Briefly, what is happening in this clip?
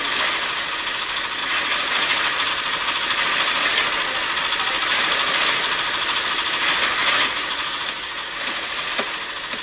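A concrete mixer running, giving a steady churning hiss.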